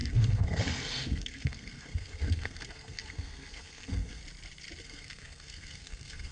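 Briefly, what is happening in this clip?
Scuba regulator breathing underwater: a short hiss on each inhale and a low bubbling rumble of exhaust bubbles on each exhale, about four breaths.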